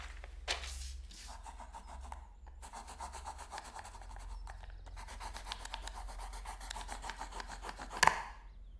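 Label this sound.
pencil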